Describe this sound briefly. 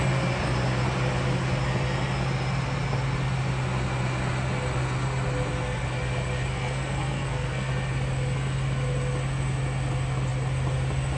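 Heavy diesel engines of a loaded Hino 500 dump truck and a Kobelco hydraulic excavator running hard together, a steady low drone, as the truck struggles for grip in slippery red clay with the excavator pushing at its tail.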